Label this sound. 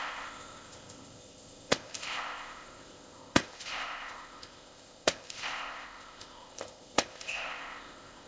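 rifle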